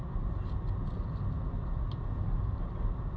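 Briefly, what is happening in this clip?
Small clicks from the recoil starter of a Homelite Super XL chainsaw as its rope pulley and spring are turned by hand.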